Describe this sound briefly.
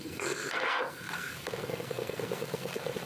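Monjayaki batter with chopped cabbage sizzling on a hot griddle while a metal spatula scrapes and mixes it across the plate, the batter now thickened and the cabbage softened.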